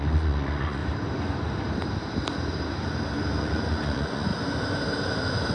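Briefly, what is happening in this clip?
E-class tram approaching and pulling into a stop.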